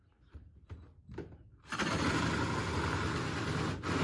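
A few faint clicks, then about two seconds in a cordless DeWalt drill starts up, driving a 70 mm hole saw into the bus's aluminium side panel with a loud grinding cut. The cut dips briefly near the end. The drill is labouring through the double-skinned panel, which is hard going for it.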